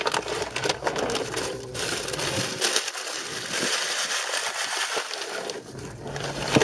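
Paper sandwich wrapping crinkling and rustling as it is handled: a dense run of small crackles.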